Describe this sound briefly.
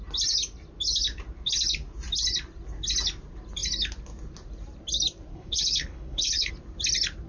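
Budgerigar chick begging while an adult feeds it.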